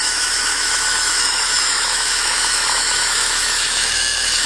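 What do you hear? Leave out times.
Electric rotary polisher, a grinder-style tool with a wool pad, running with a steady high whine whose pitch dips slightly now and then. It is buffing polishing compound over automotive clear coat to bring up the shine.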